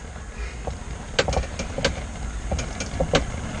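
Ice-fishing spinning reel handled and cranked as a fish is brought up the hole, with scattered light clicks over a low steady hum.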